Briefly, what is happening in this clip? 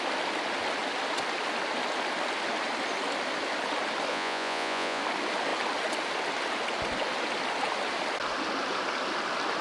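Shallow stream running over rocks and small rapids: a steady, even rush of flowing water.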